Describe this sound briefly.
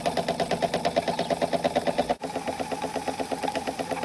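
Handmade model saddle steam engine running steadily.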